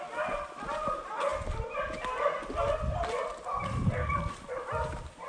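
A pack of rabbit beagles baying, many voices overlapping in a continuous chorus of short calls, as the hounds run a rabbit's track. Low rumbling noise comes and goes from about one and a half to four and a half seconds in.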